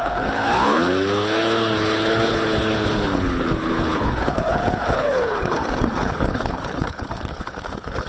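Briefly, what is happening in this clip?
Brushless outrunner electric motor (NTM 4248, 650 kV) spinning an 11×8 propeller on an RC model plane.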